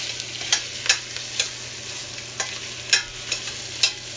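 Lamb chunks sizzling as they brown in hot oil in a stainless steel pot. A string of sharp clicks sounds through it as the pieces are moved around so they don't stick.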